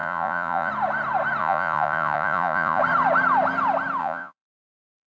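Siren warbling quickly up and down, about three sweeps a second, over a low steady hum. It grows a little louder, then stops about four and a half seconds in.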